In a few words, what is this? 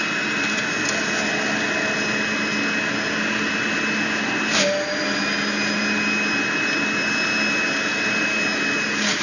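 juicer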